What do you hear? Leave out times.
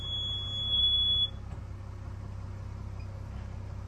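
Engine alarm buzzer sounding a steady high beep as the ignition is switched on.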